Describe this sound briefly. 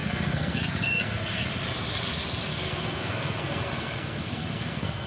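Motorcycle engine idling, a steady low rumble.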